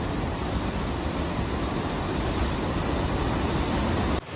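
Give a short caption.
Steady rush of heavy floodwater pouring over waterfalls in monsoon spate.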